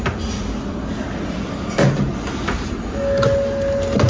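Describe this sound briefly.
Plastic food containers knocking and clattering as they are taken out of a refrigerator and set down on a counter.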